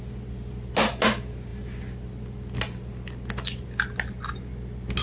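A hen's egg knocked twice to crack its shell, then faint scattered crackles and ticks as the shell is pulled apart over the bowl.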